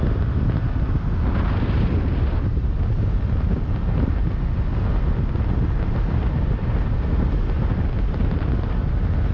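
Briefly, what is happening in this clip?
Steady, loud wind roar buffeting the microphone of a motorcycle riding at speed, with no clear engine note above it.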